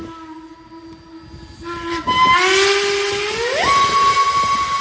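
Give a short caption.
Steam locomotive chime whistle sounding several notes at once in long blasts.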